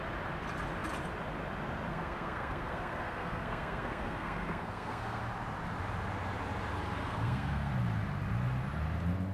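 Steady urban road-traffic noise from passing vehicles, with a low engine hum that wavers up and down in pitch near the end.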